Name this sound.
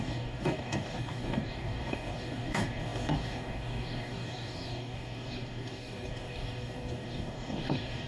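plastic panel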